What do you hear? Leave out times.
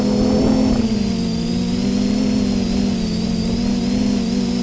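Quadcopter's electric motors and propellers humming steadily, heard from the camera on board the drone, with a high motor whine over the hum.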